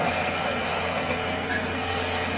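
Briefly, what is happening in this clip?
Doosan crawler excavator's diesel engine running steadily under hydraulic work, with a few sharp knocks scattered through as its grapple handles acacia logs.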